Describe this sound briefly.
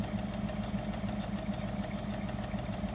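2018 Ford Mustang GT's 5.0-litre Coyote V8 idling a few minutes after a cold start, with a rapid light ticking over the steady drone. This is the 'typewriter tick', which the owner is not sure what to make of.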